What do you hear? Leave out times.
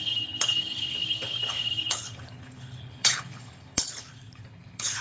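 Chicken pieces in a wet marinade being mixed by hand in a steel wok, with scattered knocks of the pieces against the metal pan.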